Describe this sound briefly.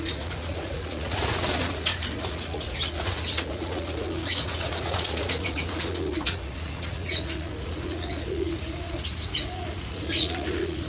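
Domestic pigeons cooing, with repeated wing flapping as birds take off and land.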